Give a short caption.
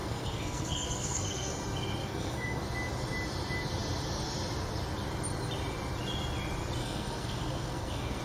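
Steady rushing noise of falling rain, with short bird calls coming again and again over it.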